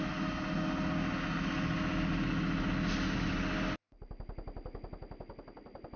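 A heavy military truck's engine running loud and steady, cut off abruptly about three and a half seconds in. A helicopter's rotor then takes over with a rapid, even chopping and a thin high whine.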